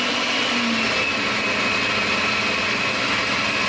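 Countertop blender running steadily at speed, pureeing tomatoes into salsa, its motor hum topped by a high whine.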